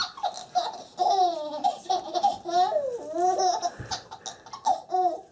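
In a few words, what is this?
baby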